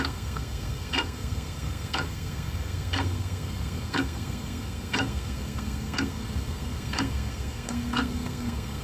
Sound effects > Objects / House appliances
Wall clock ticking. Simple enough.